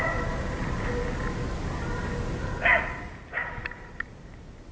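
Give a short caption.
Hunting dogs barking in a few separate bursts.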